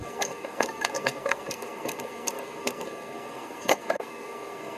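Plastic soap bottle crackling and clicking irregularly as it is held upside down and squeezed while it empties into a sink soap dispenser's reservoir, with two sharper clicks about four seconds in.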